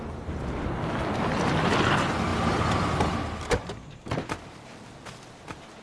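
A pickup truck driving up and pulling to a stop: a rushing noise swells to a peak about one and a half seconds in and dies away, followed by a few sharp clicks.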